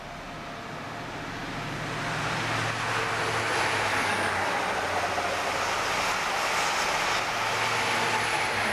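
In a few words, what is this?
train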